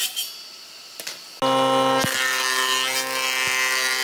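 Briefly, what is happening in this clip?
Heavy woodworking planer machinery cutting old, weathered boat timber: repeated loud bursts of cutting as boards pass the cutters, over the steady hum of the running machine.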